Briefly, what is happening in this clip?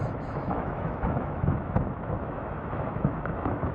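Rockslide rumbling: a steady low roar of falling rock and debris with scattered heavy thuds.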